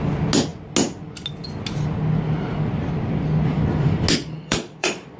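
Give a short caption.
Ball-peen hammer striking a hand-held steel punch on a red-hot steel bar laid on the anvil, punching a hole through the hot metal. About a dozen sharp metallic strikes come in groups of two or three with pauses between.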